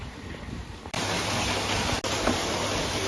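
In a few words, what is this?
rushing noise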